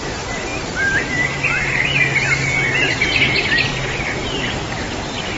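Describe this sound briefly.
Small songbirds chirping and calling in quick short notes over a steady outdoor hiss.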